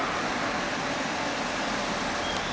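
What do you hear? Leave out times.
Road traffic noise from the street.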